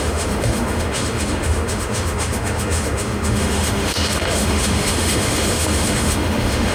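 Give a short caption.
Silicone spatula scraping and stirring sugar and honey in a nonstick saucepan, with many small scrapes and taps.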